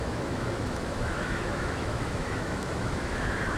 Lithuania, Utena, from the pontoon bridge
standing on the pontoon bridge